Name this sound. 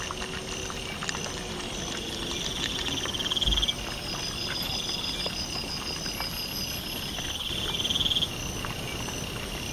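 insects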